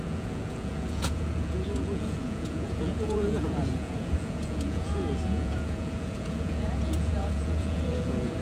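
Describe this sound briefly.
Airliner cabin noise: a steady low rumble.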